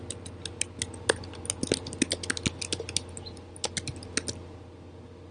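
Typing on a computer keyboard: a quick, uneven run of key clicks that pauses about four seconds in, then a few more keystrokes near the end.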